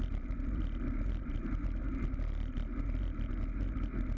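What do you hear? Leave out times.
Steady, muffled rush of wind and road noise on the microphone of a camera riding on a moving road bicycle.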